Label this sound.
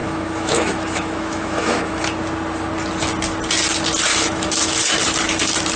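foil wrapper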